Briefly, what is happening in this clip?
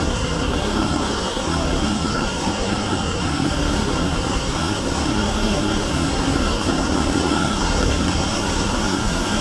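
TaoTao TBR7 motorcycle's engine running at a steady speed while the bike is ridden.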